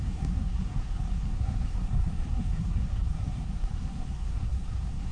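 Steady low rumble with a faint, steady high whine over it.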